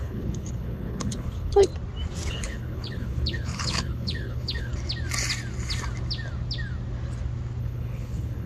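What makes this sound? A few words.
bird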